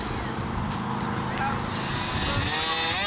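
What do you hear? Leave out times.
Electric motor of a radio-controlled F-22 model jet run up while held in the hand.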